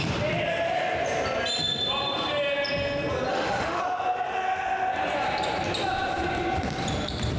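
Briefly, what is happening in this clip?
Futsal being played on a wooden indoor court: the ball knocks and bounces off feet and floor, with voices calling out, all echoing in a large sports hall.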